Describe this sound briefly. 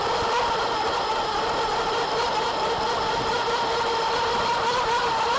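Onboard sound of a Claymore 50 F1 RC tunnel-hull boat under way.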